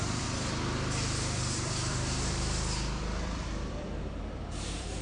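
Several rental go-kart engines idling together in the pit lane, a steady low hum, with a few bursts of hissing that start and stop abruptly on top.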